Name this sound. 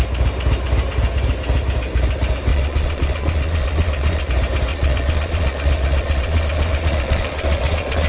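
motorcycle engine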